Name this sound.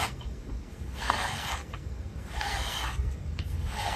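cat brush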